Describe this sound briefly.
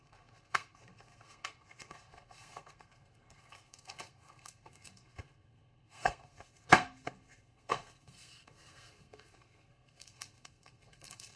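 Foil trading-card pack crinkling as it is handled and torn open.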